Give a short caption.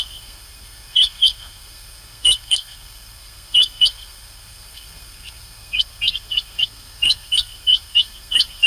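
Rain quail calling.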